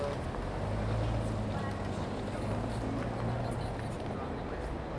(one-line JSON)
{"title": "Jindřišská, Praha-Nové Město, Česko - Prague trams and traffic", "date": "2019-07-05 17:50:00", "description": "Watching traffic in central Prague. Trams, cars, people walking and talking.\nZoom H2n, 2CH, handheld.", "latitude": "50.08", "longitude": "14.43", "altitude": "204", "timezone": "Europe/Prague"}